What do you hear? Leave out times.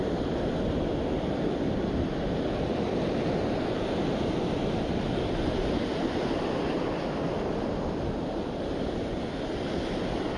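Ocean surf breaking and washing in over a sandy beach: a continuous rush of water that swells and eases a little.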